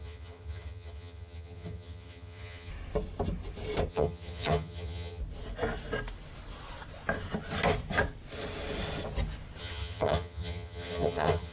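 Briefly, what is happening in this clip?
Sandpaper rubbed by hand over a cherry board in short strokes.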